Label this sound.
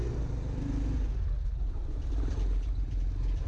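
motor tricycle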